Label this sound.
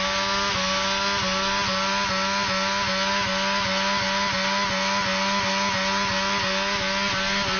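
motorcycle burnout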